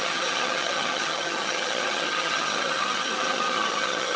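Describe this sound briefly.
Dyson upright vacuum cleaner running steadily: a constant motor hum with a few steady high tones over a rushing hiss.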